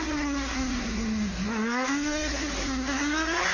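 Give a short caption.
Honda sport motorcycle engine being revved over and over with the bike held upright on its rear end.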